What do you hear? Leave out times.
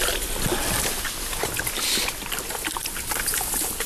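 Water splashing and trickling as a hooked small common carp is played in at the surface, with irregular clicks and knocks from the tackle being handled.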